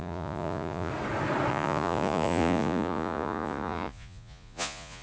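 A vehicle passing on a road: its noise swells to a peak about two seconds in, then fades, and cuts off abruptly about four seconds in. Then come two sharp chopping whacks about a second apart.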